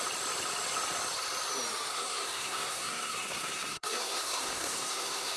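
Old electric drill running with a 6 mm glass bit, grinding away the ceramic of a toilet-cistern lid to widen its hole. It runs continuously and loudly, with a momentary break about three and a half seconds in.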